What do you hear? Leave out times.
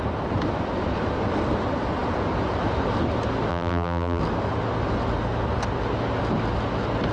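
Road noise heard from inside a car driving on a wet, slushy highway: a steady low drone of engine and tyres under an even hiss, with a few faint ticks.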